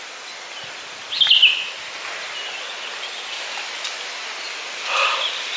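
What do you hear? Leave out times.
Woodland ambience: birds chirping over a steady background hiss.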